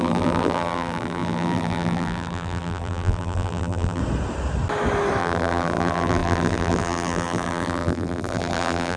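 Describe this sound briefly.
Mitsubishi Pajero Sport's engine running and revving up and down as the SUV drives back down a soft sand dune.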